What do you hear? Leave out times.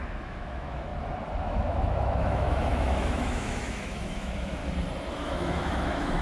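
Road traffic on a city bridge.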